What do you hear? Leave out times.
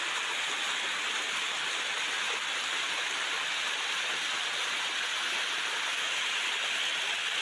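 Small waterfall with a modest flow splashing down a mossy rock face, a steady rush of falling water.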